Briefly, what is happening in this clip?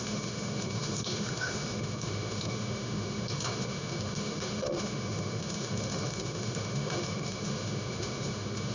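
Bacon strips sizzling steadily in a frying pan, with occasional light clicks of a metal fork turning them against the pan.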